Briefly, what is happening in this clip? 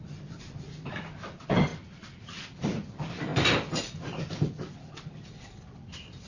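A paintbrush rubbing wood stain onto a wooden frame, with scattered light clicks and knocks as the brush and the small tin are handled.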